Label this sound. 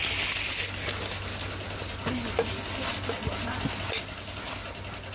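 hiss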